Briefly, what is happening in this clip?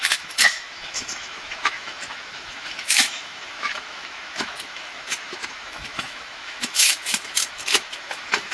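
Dry sticks and split bamboo strips being handled and laid as kindling: irregular sharp clicks and cracks, a few much louder than the rest, over a steady faint hiss.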